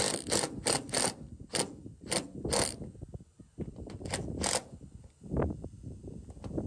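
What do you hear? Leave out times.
Cordless impact driver hammering a fastener through a metal solar-mount bracket into the bus's metal roof.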